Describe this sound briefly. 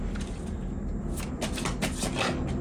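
Tarot cards being shuffled by hand: a scattering of light, irregular card clicks and flicks.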